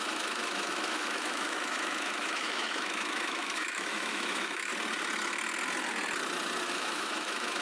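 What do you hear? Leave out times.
Engine sound of a toy tractor, running steadily with no deep low end and a few faint ticks.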